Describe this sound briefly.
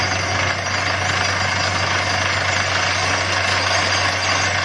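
Truck-mounted borewell drilling rig at work.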